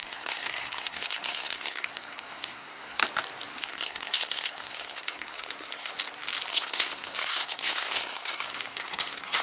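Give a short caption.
Thin clear plastic bag crinkling and crackling irregularly as it is handled and opened by hand.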